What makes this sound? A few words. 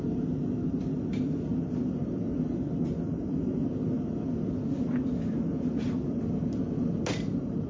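hammer on anvil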